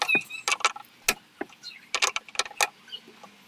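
Ratchet wrench and socket clicking and clinking on the bolt of a luggage tie-down bracket in a car's boot floor as it is tightened. A run of sharp, irregular clicks stops about two and a half seconds in.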